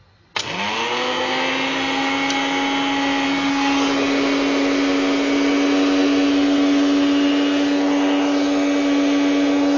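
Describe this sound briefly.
Electric countertop blender with a jug of watermelon chunks whirring up to speed, running steadily.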